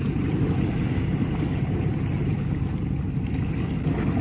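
Steady low rumble of wind and sea water at a rocky shoreline, with no distinct events.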